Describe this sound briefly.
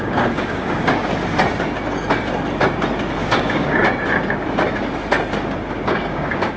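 British Rail Class 47 diesel locomotive, with its Sulzer 12LDA28 V12 engine, passing close with a freight train.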